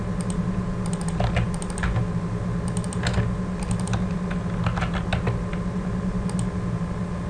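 Typing on a computer keyboard in quick runs of keystrokes that thin out to a few single taps in the second half, over a steady low electrical hum.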